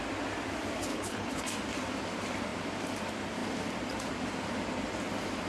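Steady low background hum with a few faint crackles, about one and a half seconds in, from a hand working puffed rice in a steel bowl.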